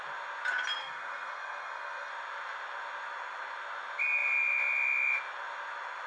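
Sound decoder in an H0 model of the ÖBB Taurus electric locomotive, played through its small onboard speaker while the engine stands still. A steady hiss of idling running noise runs throughout, with a brief double click about a second in. Past the middle, a high steady whistle tone sounds for just over a second.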